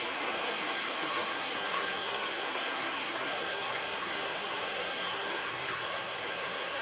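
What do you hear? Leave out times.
Steady cockpit noise of a Boeing 737-800 on the ground with its engines at idle: an even hiss of air-conditioning and engine noise, with a faint steady whine.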